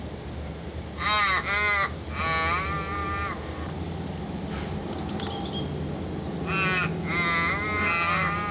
I was sitting on the river bank, near a culturally significant cave in North Fremantle. The cove is called Rocky Cove, and the cave is Wagyl Cave (Rainbow serpent). A cormorant surfaced next to me, then took off and flew away, and three Australian Ravens flew up and perched above me, talking to themselves.
23 October, 13:30